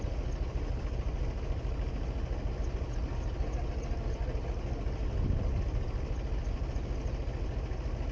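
Tractor diesel engine running steadily under load, driving a centrifugal water pump, with a brief swell in loudness about five and a half seconds in.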